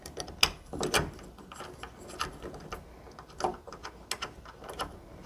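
Metal door-handle hardware being fitted by hand: irregular small clicks and taps as the mounting bolts are threaded in and finger-tightened and the handle's rosette is worked against the door, the loudest clicks about a half and one seconds in.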